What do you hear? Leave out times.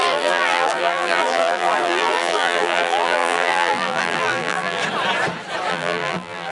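A large crowd chattering: many voices talking over one another at once, with no single voice standing out.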